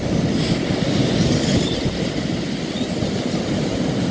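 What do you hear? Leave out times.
Steady low rumble of surf breaking on a rocky shore, mixed with wind on the microphone.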